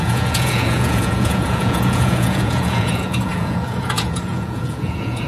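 Electric sliding-gate operator running, a steady low motor hum as it drives the iron driveway gate along its track, with a few light clicks.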